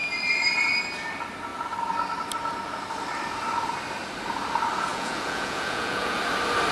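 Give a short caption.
Tobu 350 series limited express electric train passing through a station without stopping.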